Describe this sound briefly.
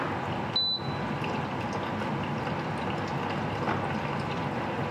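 Honeywell ES800 evaporative air cooler running: its fan blows steadily while its pump trickles water through the cooling pad, with faint scattered clicks.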